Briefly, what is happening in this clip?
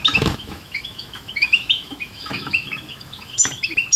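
Several European goldfinches twittering together: a continuous, dense chatter of quick notes.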